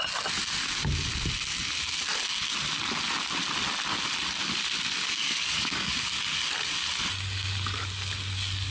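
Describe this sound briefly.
Vegetables and a sausage sizzling in a small camping frying pan over a wood fire.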